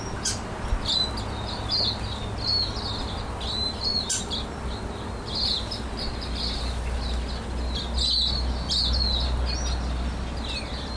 Adderley Terrace, Ravensbourne, Dunedin
Bellbirds at 22